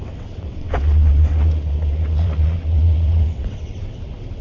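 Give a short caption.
Footsteps on grass and dirt.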